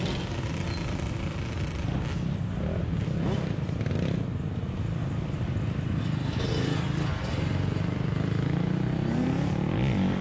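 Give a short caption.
Dirt bike and ATV engines revving among a crowd of riders, over a steady low rumble of idling vehicle engines.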